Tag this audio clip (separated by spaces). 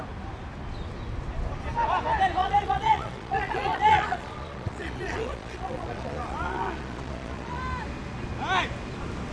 ball football soccer sport